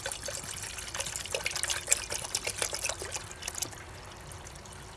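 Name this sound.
pouring liquid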